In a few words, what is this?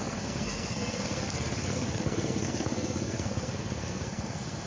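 vehicle engine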